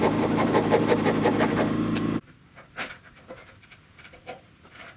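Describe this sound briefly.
Electric power saw cutting a wooden rafter board in several steady runs with a motor whine.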